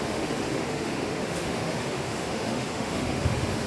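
River rapids rushing steadily, a constant roar of fast white water.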